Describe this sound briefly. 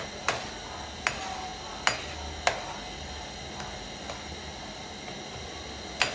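Metal slotted spoon clinking and scraping against a metal frying pan while stirring, in a series of sharp, irregularly spaced clinks.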